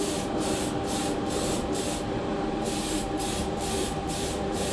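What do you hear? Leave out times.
Tamiya TS-50 Mica Blue aerosol spray can sprayed in dozens of short hissing bursts, often in quick pairs, with a steady low hum underneath.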